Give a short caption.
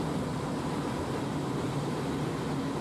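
A long freight train of covered hopper wagons, hauled by a class 131 electric locomotive, rolling past on the rails as it pulls in to stop.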